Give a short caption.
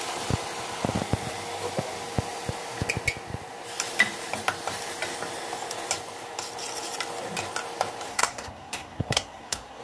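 Metal spoon and spatula clinking and scraping against steel vessels while stirring masala in a steel kadhai.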